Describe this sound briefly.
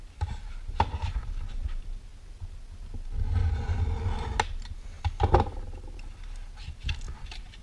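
Hands tearing and prying apart an oversized cardboard trading card to free a smaller card inside.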